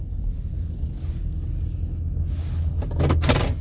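GMC Savana cargo van's engine running at low speed, heard as a steady low rumble inside the cab while the van creeps into a parking spot. About three seconds in, a short burst of clicks and rattles is the loudest sound.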